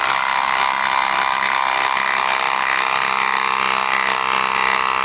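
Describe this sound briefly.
Milwaukee M12 FID cordless impact driver hammering under heavy load as it drives a long bolt, about 15 cm by 10 mm, into a block of very hard wood. The hammering starts abruptly and goes on steadily at an even level.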